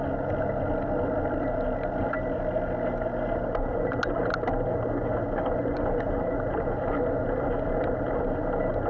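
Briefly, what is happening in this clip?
Steady traffic noise from a queue of cars in a jam, engines running, with a steady low hum under the hiss of a wet road.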